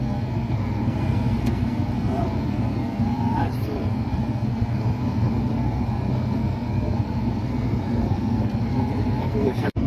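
Combine harvester's engine running steadily, a continuous low drone heard from inside the cab.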